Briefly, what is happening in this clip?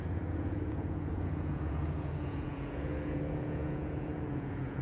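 A motor vehicle's engine running close by: a steady low rumble with a held hum.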